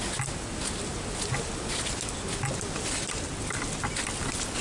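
Footsteps of a person walking, soft thumps about a second apart, with scattered light clicks and ticks over a steady hiss.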